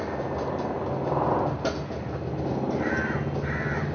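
A bird calling three times in short calls, once about a second in and twice near the end, over a faint steady low hum.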